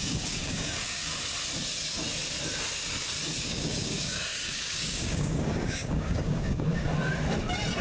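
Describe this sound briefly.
Andrew Barclay saddle-tank steam locomotive NCB No. 10 working a train past at low speed.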